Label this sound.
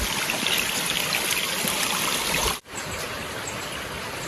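water trickle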